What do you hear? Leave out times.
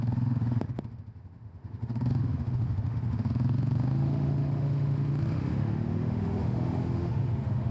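Several ATV (quad bike) engines running close by, their pitch rising and falling as they rev and ease off.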